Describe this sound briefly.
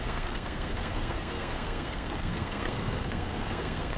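Steady rain falling and pattering on hard surfaces, with faint drop ticks.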